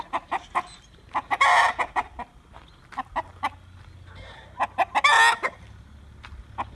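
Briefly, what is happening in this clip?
A rooster calling.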